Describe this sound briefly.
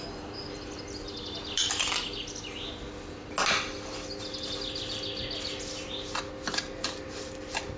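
Metal spoon stirring soft cream cheese in a dish.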